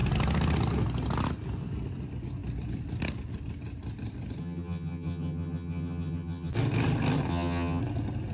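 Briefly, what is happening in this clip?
Car engines running and revving, with scattered sharp clicks.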